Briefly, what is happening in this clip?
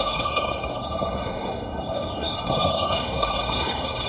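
Steam traction engine moving off.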